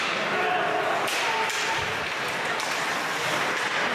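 Ice hockey play in a rink: a sharp crack about a second in, like a stick striking the puck, over the scrape of skates on the ice and scattered voices.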